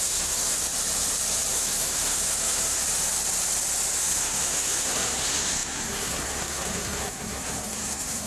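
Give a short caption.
New Vishwakarma cutter thresher running steadily while threshing ajwain (carom seed), giving a constant machine hum with an engine drone under it and the sound shifting abruptly a couple of times.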